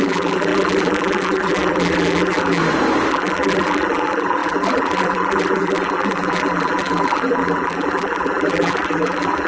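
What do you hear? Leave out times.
O scale model passenger train rolling past on two-rail track: a steady running hum of wheels and motor, over background chatter.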